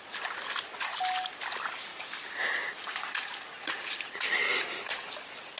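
A baby gorilla's hands slapping and paddling in a shallow muddy puddle: a string of short, irregular splashes and pats.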